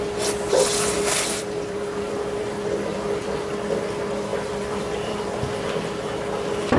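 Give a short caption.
Steady workshop hum and hiss.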